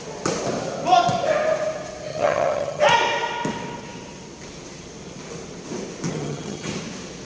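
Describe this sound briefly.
Basketball players' voices shouting and calling out across a covered court, with occasional sharp thuds of the ball hitting the concrete floor.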